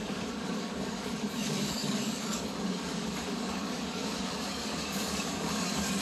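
Freight train rolling past, a steady rumble of steel wheels on the rails that slowly gets a little louder.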